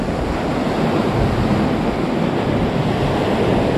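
Ocean surf washing steadily against a coastal rock shelf, with wind rushing on the microphone.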